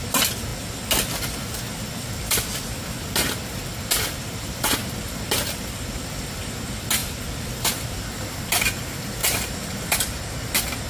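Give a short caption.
A hoe's blade chopping into lumpy red soil.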